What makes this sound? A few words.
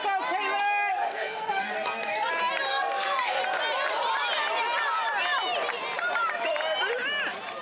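crowd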